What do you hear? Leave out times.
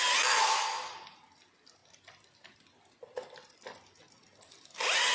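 Cordless drill/driver running four short bursts, driving the mounting bolts of a bike's front brake disc, each run whining and dying away as it stops.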